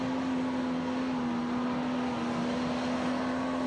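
A lifted Jeep Wrangler's engine held at high, steady revs as the Jeep pushes through a mud pit, its pitch barely wavering.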